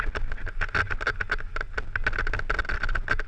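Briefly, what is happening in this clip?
Mountain bike ridden over a rough, stony moorland track, heard from a helmet-mounted camera: wind rumbling on the microphone over a constant clatter and rattle of the bike on the ground.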